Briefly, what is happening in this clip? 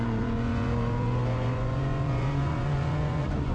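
The worked V12 engine of a Jaguar XJS race car at full racing speed, heard from inside the cabin. Its note climbs steadily under acceleration and drops sharply on lift-off and downshifts, several times over.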